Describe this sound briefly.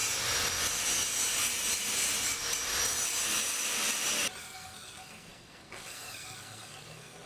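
A power tool runs loud for two long stretches.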